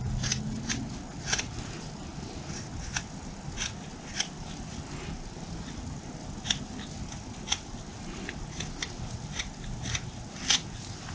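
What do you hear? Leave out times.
Carving knife making small paring cuts in a basswood ball.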